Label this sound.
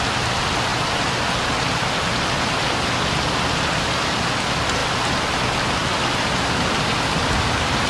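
rain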